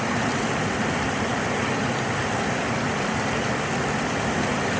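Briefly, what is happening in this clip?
River water rushing and splashing over and around rocks in a shallow riffle, a steady even rush.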